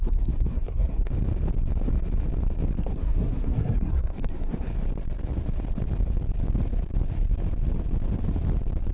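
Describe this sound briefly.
Heavy, low wind buffeting on the microphone of a motorcycle riding at cruising speed, with the IZh Jupiter 5's two-stroke twin engine running steadily under it.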